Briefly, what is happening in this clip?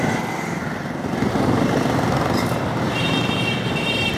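Busy street traffic: engines of passing vehicles and motorcycles.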